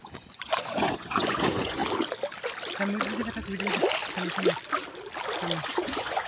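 Water sloshing and splashing around the legs of people wading through thigh-deep water: a steady run of small irregular splashes and trickles.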